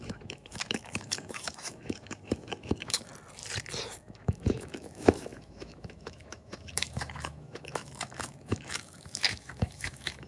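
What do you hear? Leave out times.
Biting and chewing a slice of Spam topped with chopped bird's-eye chili: many short, irregular wet clicks and smacks of the mouth.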